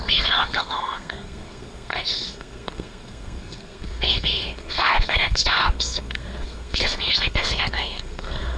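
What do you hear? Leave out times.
A woman whispering in soft, breathy phrases.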